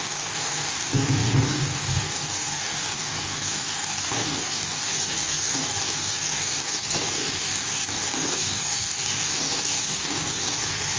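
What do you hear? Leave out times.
Chopped greens sizzling as they fry in oil in a non-stick pot, stirred and scraped with a spatula, cooking off their water.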